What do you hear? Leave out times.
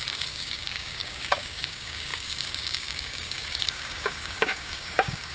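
Food sizzling in a small frying pan over a campfire, a steady hiss with scattered sharp crackles and pops from the burning wood.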